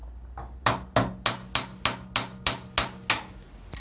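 Quick, evenly spaced metal-on-metal taps, about three a second, starting about a second in. The tool is knocking the slag off a fresh weld joining a washer to a snapped brake-caliper bleed nipple.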